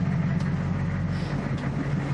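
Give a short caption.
Boat engine running at a steady idle, an even, unchanging hum.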